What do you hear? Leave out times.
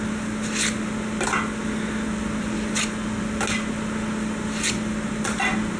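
Pokémon trading cards being flipped one at a time through a hand-held stack.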